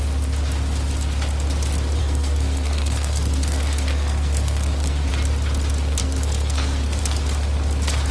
zerkleinerungsmaschine und antransport von biomaterialien - wärme ca 50 grad lufttemperatur gefühlte 100 prozent
- soundmap nrw
project: social ambiences/ listen to the people - in & outdoor nearfield recordings
robert - zapp - strasse, städtische kompostieranlage